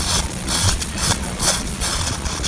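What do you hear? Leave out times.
Small carving knife (kogatana) paring a small wooden Jizo figure: many faint, short slicing cuts into the wood in quick succession, with a low steady hum underneath.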